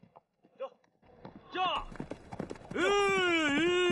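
Horses' hooves clattering on the ground and growing louder as a group of riders approaches, with short "giddy-up" shouts early on. In the second half a rider gives a loud, long drawn-out "whoa" call to rein the horses in.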